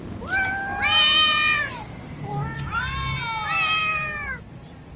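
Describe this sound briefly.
Cats meowing over and over: a string of drawn-out calls that rise and fall in pitch, one after another with short gaps.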